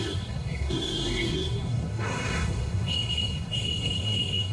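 Vehicle horns toot several times, short and longer blasts, the longest near the end, over the steady low running of motorcycle engines in traffic.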